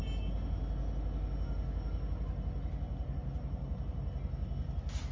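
Amtrak California F59PHI diesel locomotive pulling away at close range, its 12-cylinder EMD 710 two-stroke engine making a steady low rumble with a regular pulse. A brief hiss comes near the end.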